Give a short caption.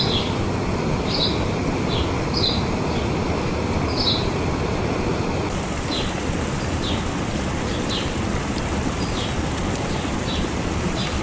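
Steady rush of running water from a fast mountain stream.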